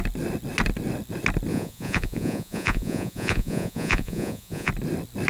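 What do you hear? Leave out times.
Wooden replica of Bessler's overbalanced wheel turning.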